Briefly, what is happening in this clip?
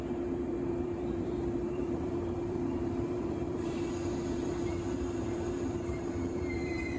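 JR 115 series electric multiple unit with a steady electrical hum as it stands at the platform.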